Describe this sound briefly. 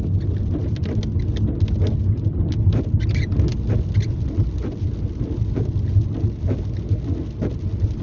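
Rain pattering on the windshield and roof of a moving car, heard from inside the cabin, over the steady low rumble of the car driving on a wet road.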